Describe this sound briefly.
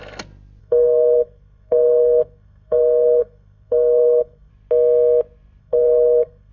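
North American telephone busy signal.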